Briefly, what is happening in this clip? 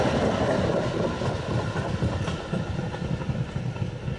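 Steam locomotive whistle giving two blasts.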